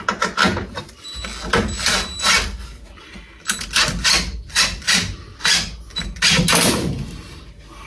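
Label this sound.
power drill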